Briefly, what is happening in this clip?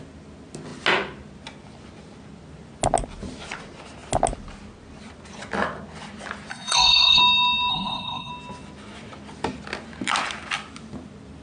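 Cardboard box and paper-card tray of a pair of earphones being handled: rustling, sliding and tapping of the packaging.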